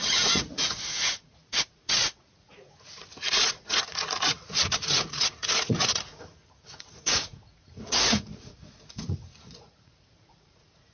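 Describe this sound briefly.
A ferret scrabbling and burrowing in its wooden nest box, scratching and rustling the foam and fleece bedding in irregular bursts.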